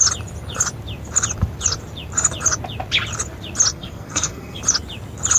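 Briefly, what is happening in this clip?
Eurasian tree sparrows chirping at a nest.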